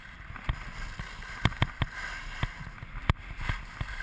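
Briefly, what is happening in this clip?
Skis sliding and scraping over hard, tracked snow.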